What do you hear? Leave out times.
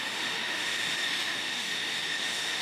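F-16 Fighting Falcon's General Electric F110 turbofan running at idle on the ramp: a steady rushing noise with a high whine.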